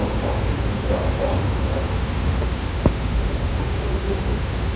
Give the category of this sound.
Soundscapes > Urban